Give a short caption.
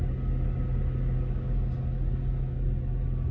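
Northern Class 195 diesel multiple unit heard from inside the carriage.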